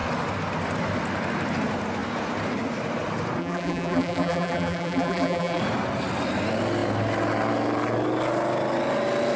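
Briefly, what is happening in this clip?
Hot rods driving past.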